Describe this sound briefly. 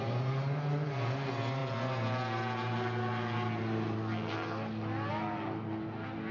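Turbocharged XF1100 drag motorcycle launching and making a full-throttle pass down the drag strip.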